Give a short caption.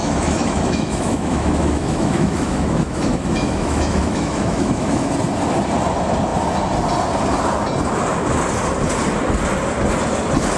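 Freight train of tank cars rolling past close by: the steady, loud rumble and rattle of steel wheels on the rails, with clickety-clack as wheel sets cross rail joints.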